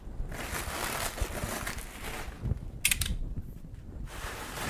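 Clear plastic wrapping rustling and crinkling as it is handled on a large machine, with one short sharp crackle about three seconds in.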